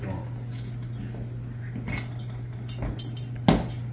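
Light clinks and knocks of glass bottles and dishes being handled on a buffet table, with one sharp, louder knock a little before the end, over a steady low hum.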